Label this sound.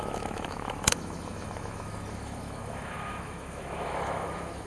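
helicopter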